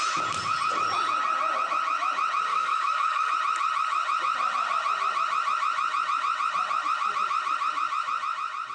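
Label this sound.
alarm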